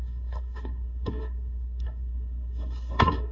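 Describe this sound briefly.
A fillet knife cutting and tapping on a cutting board while chicken gizzards are trimmed: a run of light taps.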